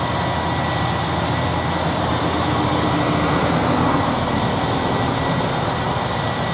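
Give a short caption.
Steady hum of parked electric trains' onboard equipment idling on depot sidings.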